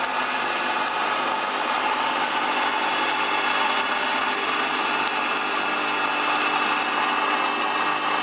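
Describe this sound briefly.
Stainless-steel colloid mill running steadily while grinding a wet paste: an even, unbroken machine sound with several steady tones over a grinding noise.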